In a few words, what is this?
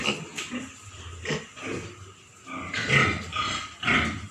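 pig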